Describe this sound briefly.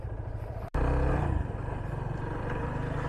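Yamaha FZ25's single-cylinder engine idling with an even pulse.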